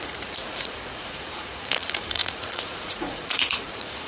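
Casio G-Shock resin strap and buckle being fastened on a wrist: light handling rustle with scattered sharp clicks, a single loud click about half a second in and a quick run of louder clicks about three and a half seconds in.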